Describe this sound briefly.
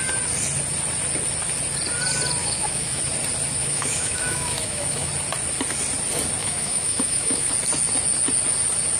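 Night chorus of frogs and insects: a steady high-pitched insect trill runs throughout.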